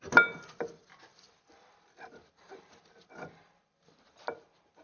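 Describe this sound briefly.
Caliper wind-back tool clicking, knocking and scraping against a Ford Transit Mk7 rear brake caliper as it is worked to screw back a stiff piston. The sounds come irregularly.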